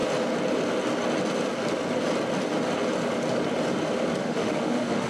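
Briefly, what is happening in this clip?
Ninja Foodi blender motor running steadily on its low setting, its blades grinding baked almonds into a coarse meal while the tamper presses the nuts down into them.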